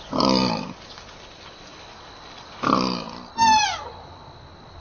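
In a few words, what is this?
kiwi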